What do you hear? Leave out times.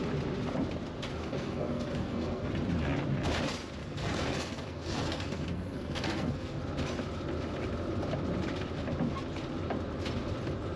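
Motorhome on the move: steady engine and road noise heard from inside the cab, with occasional knocks and rattles.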